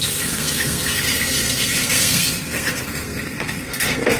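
Kitchen faucet running into a sink as hands are rinsed under it. The water stops a little over halfway through, and two short knocks follow near the end.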